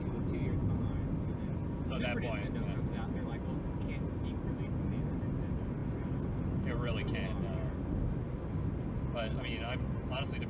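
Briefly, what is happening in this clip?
Steady road and engine rumble inside a moving car's cabin, with brief snatches of quiet talk.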